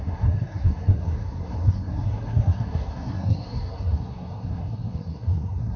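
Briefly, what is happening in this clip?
Car cabin noise while driving slowly in city traffic: a steady low rumble of engine and tyres on the road.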